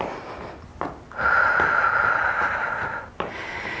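A woman breathing out hard from exertion: one long, breathy exhale of about two seconds with a slight whistle, starting about one and a half seconds in. A few faint taps come before and after it.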